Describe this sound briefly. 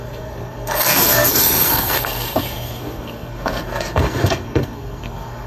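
Fog machine blowing fog.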